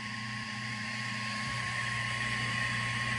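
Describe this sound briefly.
iDraw 2.0 pen plotter with a laser module running an engraving job: the stepper motors and the laser's cooling fan give a steady hum, and the low tones change a few times as the head moves.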